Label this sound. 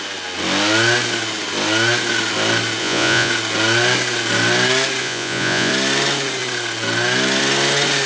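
brush cutter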